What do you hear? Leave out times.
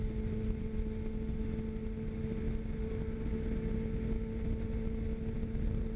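Motorcycle engine running at a steady pitch while cruising at freeway speed in sixth gear, under a heavy rush of wind on the microphone.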